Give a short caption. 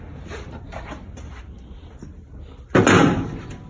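Handling noise from rummaging through garage hardware: scattered clicks and knocks.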